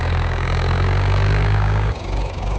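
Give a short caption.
Farm tractor's engine running steadily as it pulls a disc plough through the soil.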